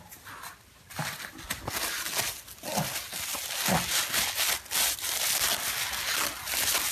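Thin tissue paper crinkling and tearing as a Shih Tzu paws and bites at it: a quiet start, then from about a second and a half in a busy run of rustles and rips.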